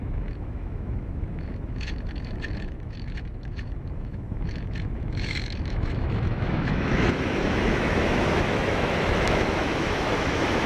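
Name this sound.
RC airplane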